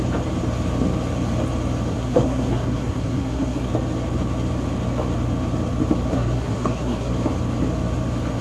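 A teething puppy gnawing on a rubber ball toy: scattered soft clicks of teeth on rubber, one a little louder about two seconds in, over a steady low hum.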